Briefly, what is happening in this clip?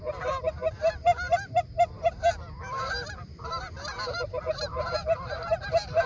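Geese honking: quick runs of repeated honks in several groups with short pauses between them, over a low steady rumble.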